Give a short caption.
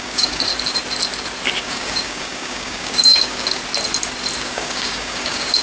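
Puppies play-wrestling, with a few brief falling whines or yips among rapid light clicking and scuffling of paws, claws and collar tags.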